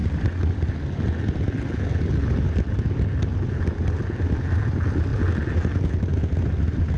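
HO-scale model train rolling along the track, heard from a camera riding on the train: a steady loud rumble with a few faint clicks.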